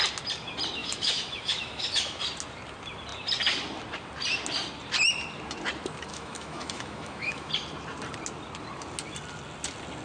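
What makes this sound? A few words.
bird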